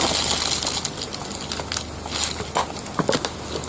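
A short crinkling rustle, then a few light clicks and taps, the sharpest about three seconds in: paint containers being picked up and handled on a craft table.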